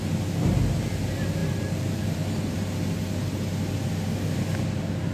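Steady workshop background hiss and low hum, with a soft low bump about half a second in as a seatbelt retractor reel is pushed into a seat back.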